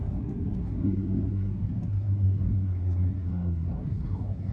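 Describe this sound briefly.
Boeing 737-700 cabin noise on final approach: steady engine and airflow drone heard from a seat over the wing.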